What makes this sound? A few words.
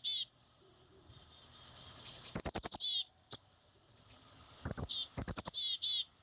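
chickadee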